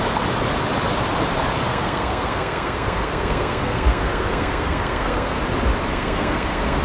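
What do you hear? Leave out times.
Mountain river water rushing steadily over rocks, a loud, even wash of noise.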